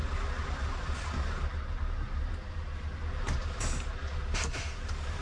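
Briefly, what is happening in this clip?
Heavy truck's diesel engine running low and steady, heard from inside the cab.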